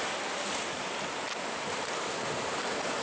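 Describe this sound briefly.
Sea surf washing in over shoreline rocks, a steady rush of churning white water.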